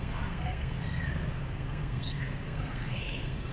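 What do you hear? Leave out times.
Kittens mewing.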